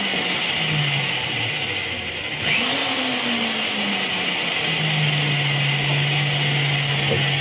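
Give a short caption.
EFCO TD-03 portable lathe running under its motor while a carbide tool bit cuts the valve seat of a steam safety valve, a steady machine drone with cutting noise.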